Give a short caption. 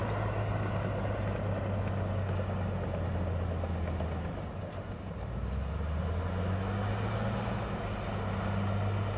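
Heavy diesel engines of dump trucks and a bulldozer running steadily.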